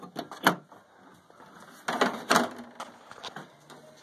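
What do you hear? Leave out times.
Clicks and knocks from handling a riding mower's plastic hood and headlight toggle switch.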